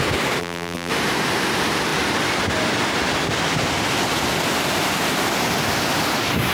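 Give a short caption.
Water pouring over a dam's overflow weir, a steady rushing.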